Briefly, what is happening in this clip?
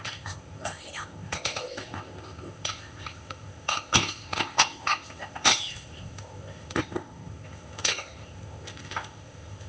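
Popcorn popping inside a lidded stainless saucepan.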